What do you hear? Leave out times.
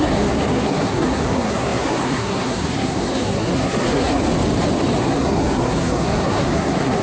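Ocean surf breaking close by and washing up the sand.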